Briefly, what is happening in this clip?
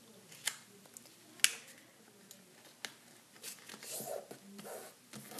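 A sheet of origami paper being folded corner to corner and smoothed by hand: a few faint sharp ticks.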